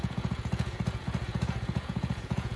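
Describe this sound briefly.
Single-cylinder four-stroke Briggs & Stratton 205cc engine on a reel-type greens mower.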